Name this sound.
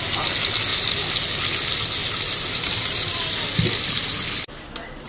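frying steak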